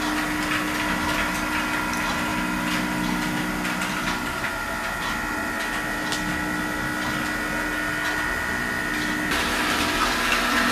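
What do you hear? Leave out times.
A steady mechanical hum made of several steady tones, with scattered faint clicks.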